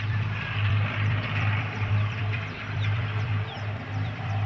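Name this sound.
bird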